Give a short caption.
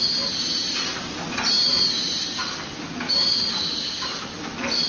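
Automatic cellophane overwrapping machine for lipstick boxes running its packing cycle.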